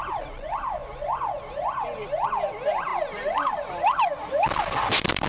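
Ambulance siren sweeping up and down, about two sweeps a second. About four and a half seconds in it gives way to a sudden loud rush of noise with a few sharp cracks.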